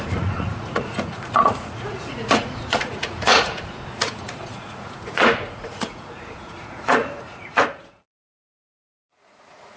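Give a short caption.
A wooden mallet striking a chisel, paring out the corners of a rebate in a timber window frame: sharp knocks at irregular intervals, some in quick runs of two or three.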